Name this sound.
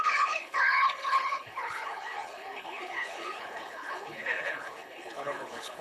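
child voice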